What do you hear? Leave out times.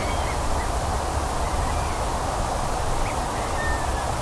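A flock of geese and ducks calling, many short honks and calls scattered through, some overlapping, over a steady low background rumble.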